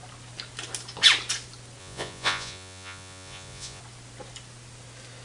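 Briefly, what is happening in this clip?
Scattered small clicks and crackles of seafood-boil shells being handled and peeled by hand.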